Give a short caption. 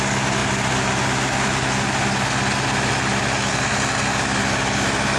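Caterpillar crawler bulldozer's diesel engine running steadily at a constant pitch as the dozer pushes soil.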